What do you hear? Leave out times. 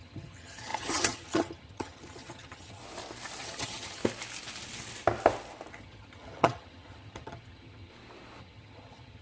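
Clear plastic shrink wrap being torn and peeled off a metal pencil tin.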